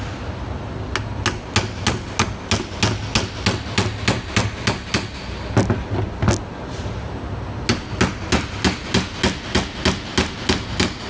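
Hammer striking the housing of a Seltec Valeo A/C compressor again and again, about three sharp blows a second with a short pause midway, to split the case at its centre seam.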